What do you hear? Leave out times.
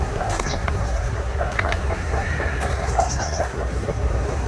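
A group of meerkats calling on alert: a steady stream of short, quick chirps.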